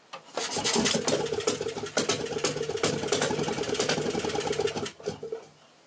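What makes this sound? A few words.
stationary engine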